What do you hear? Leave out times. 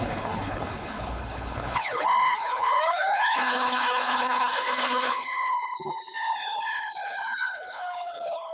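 Fire rescue truck's diesel engine rumbling as it pulls out of the station bay.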